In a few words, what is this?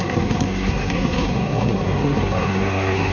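vehicle engine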